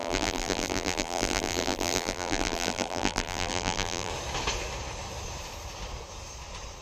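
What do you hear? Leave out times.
Subarna Express passenger train passing at high speed behind its diesel locomotive.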